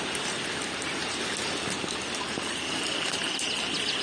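Rainwater runoff flowing steadily across the ground after a heavy downpour, with a few light clicks. A faint high steady tone joins about three seconds in.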